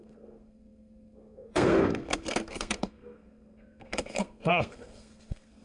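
A single shot from a muzzle-braked 6 BRA bolt-action precision rifle about one and a half seconds in: one sharp, loud report that dies away over about a second. A few quick metallic clicks follow as the bolt is cycled.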